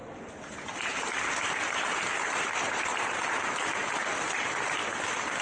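A crowd clapping, starting about half a second in and carrying on steadily.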